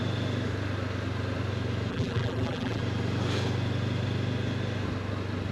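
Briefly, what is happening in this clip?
Honda CB500X parallel-twin engine running steadily while riding, with wind and road noise.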